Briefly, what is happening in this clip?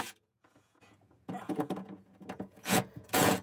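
Cordless drill boring two holes through wood.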